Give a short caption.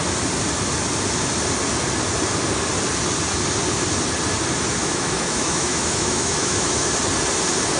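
Vegetable spray washing machine running.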